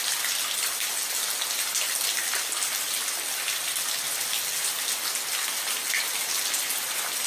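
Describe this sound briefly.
Steady rain falling, an even hiss with scattered individual drops ticking close by.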